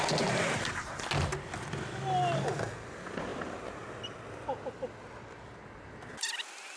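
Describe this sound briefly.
Skateboards riding skatepark ramps: wheels rolling over the ramps.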